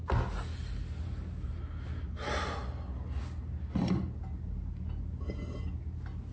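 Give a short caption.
A person handling things at a desk and shifting in a chair.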